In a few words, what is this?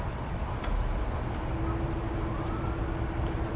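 siren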